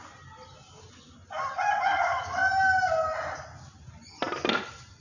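A rooster crowing once, a single call of about two seconds that starts about a second in and falls in pitch at the end. A short, sharp noise follows near the end.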